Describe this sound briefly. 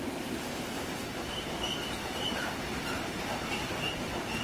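Freight train of tank wagons running through at speed behind an E 186 electric locomotive. The locomotive passes first with a brief high hiss.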